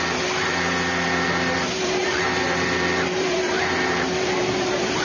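Yamato industrial flatlock sewing machine stitching a t-shirt hem in short runs, starting and stopping four times, each run one to two seconds long. A steady hum sits underneath.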